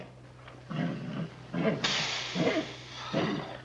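A mare in labour with a breech foal, groaning several times and giving one long breathy blow about two seconds in.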